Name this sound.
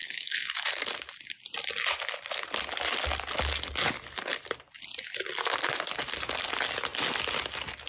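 paper wrapper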